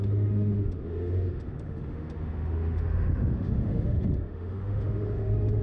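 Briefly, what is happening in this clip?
50cc motorbike engine running on the move, speeding up several times with its pitch rising, and holding steady in between.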